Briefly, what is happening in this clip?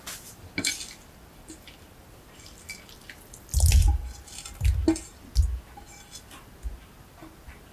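Chopped kimchi sizzling as it is stir-fried in a nonstick frying pan with a silicone spatula.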